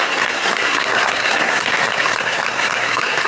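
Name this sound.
applause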